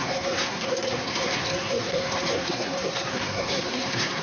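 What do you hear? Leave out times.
Toroidal coil winding machine running as its shuttle ring turns through the core, laying copper wire onto a transformer coil. A steady tone runs under a dense, irregular rattle of small clicks.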